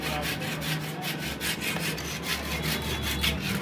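Steel knife blade being hand-filed with a long file in quick back-and-forth rasping strokes, about five a second.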